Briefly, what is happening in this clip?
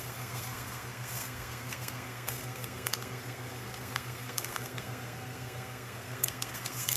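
Stacked 7-inch vinyl singles in plastic sleeves being handled and flipped through, with scattered soft clicks and rustles over a steady low hum.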